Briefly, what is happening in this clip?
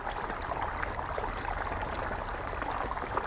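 Water rushing along a narrow stone channel, a steady hiss of flowing water.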